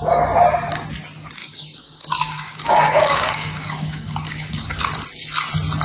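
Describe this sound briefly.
A bully-type dog eating from a hand: wet chewing, biting and licking in irregular bursts.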